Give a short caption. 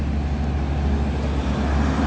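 Road traffic.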